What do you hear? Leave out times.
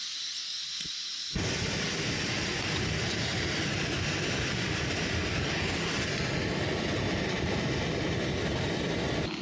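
Portable gas camping stove burning under a cooking pot with a steady hiss.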